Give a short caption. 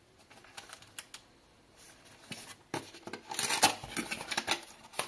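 Cardboard box and clear plastic tray being opened and handled.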